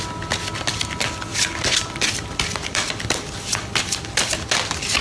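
A deck of oracle cards being shuffled by hand: a steady run of soft, irregular card clicks and flicks, several a second.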